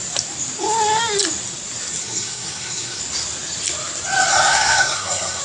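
Two drawn-out, wavering animal calls like a cat's meow: a short one about half a second in, and a longer one near the end that falls away. A few sharp clicks come in between.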